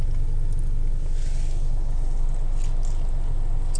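Steady low rumble of a car's idling engine heard inside the cabin, with a few faint clicks over it.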